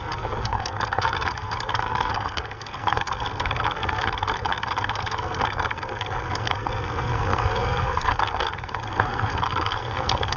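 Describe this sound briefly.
Mountain bike rolling over a gravel dirt trail: the tyres crunch on loose stones while the bike clicks and rattles over the bumps, and wind rushes over the helmet camera's mic.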